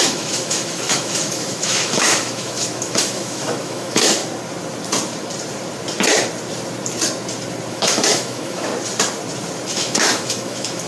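Small sand-filled bean bags slapping into open hands as two partners pass them back and forth in a steady rhythm, a louder pat about every two seconds with softer pats between.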